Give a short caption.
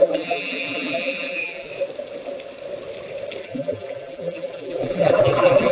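Scuba diver breathing through a regulator underwater: a short hissing inhale.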